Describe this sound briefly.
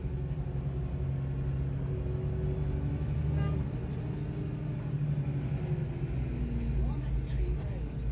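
Bus engine and drivetrain heard from inside the passenger saloon of a moving bus.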